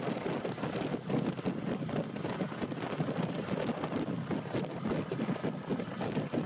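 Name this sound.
motorcycle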